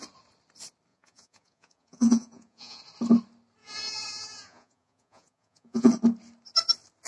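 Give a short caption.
Dwarf goat doe repeatedly making short low grunts while she licks her newborn kids, with wet licking clicks and rustling straw between the calls.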